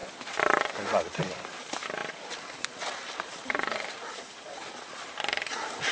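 Harsh, rasping animal calls from a pride of lions struggling with a Cape buffalo: three bursts, about half a second in, near the middle, and near the end.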